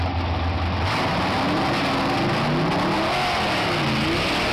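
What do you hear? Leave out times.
1955 Chevy drag car's engine holding a steady low drone.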